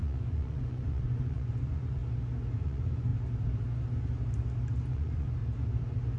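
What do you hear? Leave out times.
A steady, unchanging low hum.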